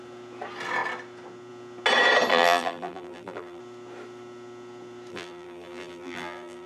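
Steady electrical hum from the shop's lights, with scattered knocks and scrapes of metal suspension parts being handled as the steering knuckle is worked onto the upper control arm's ball joint. The loudest event is a scraping clatter lasting under a second, a little over one and a half seconds in.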